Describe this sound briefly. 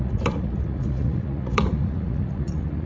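Two metal forks shredding slow-cooked chicken in the sauce inside a Crock-Pot's ceramic insert: wet squishing with a few sharp clinks as the forks strike the crock. A steady low hum runs underneath.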